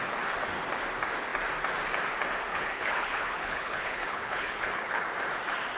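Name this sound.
applause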